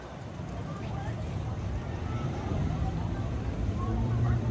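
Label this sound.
police siren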